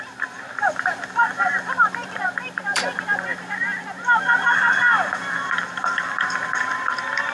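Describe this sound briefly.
Distant spectators' voices and shouts at a track meet during a sprint relay.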